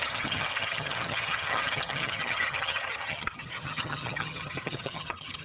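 Pieces of rohu fish deep-frying in a wok of hot oil: a steady, dense sizzle with fine crackling.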